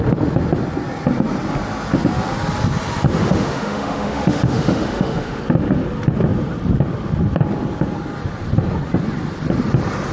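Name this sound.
fireworks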